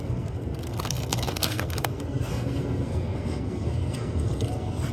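Steady low rumble of store background noise, with light rustling and scattered clicks.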